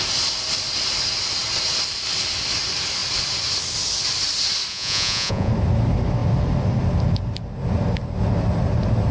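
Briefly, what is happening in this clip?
1500 W laser cutting machine cutting 1 mm stainless steel sheet: a loud, steady hiss of assist gas jetting from the cutting head.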